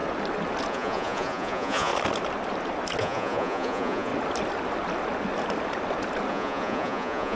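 Steady rush of running creek water, with a brief louder noise about one and a half seconds in and a single sharp click about a second later.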